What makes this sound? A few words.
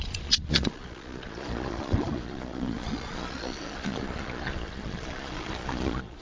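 electric fishing reel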